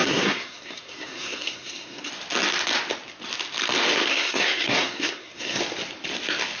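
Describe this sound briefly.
Bubble wrap crinkling and crackling in several bursts as it is handled and pulled off a wrapped exhaust muffler.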